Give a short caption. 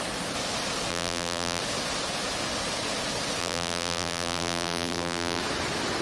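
Steady rush of running stream water, with a few sharp knocks and snaps of wood, one early and a cluster later on.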